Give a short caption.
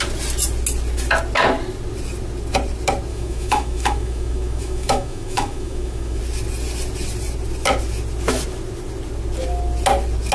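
Scissors cutting a cardboard paper towel tube.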